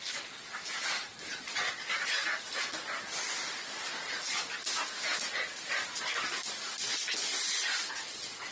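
An adult Eurasier and a Eurasier puppy play-fighting: a run of short, quick, breathy scuffling and panting sounds, with soft dog whimpers.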